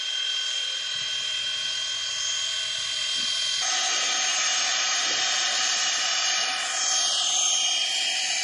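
Steady hiss of steam escaping from Canadian National 89, a 1910 2-6-0 Mogul steam locomotive standing in the yard, with a high steady whine riding on it. The hiss gets louder and brighter about halfway through.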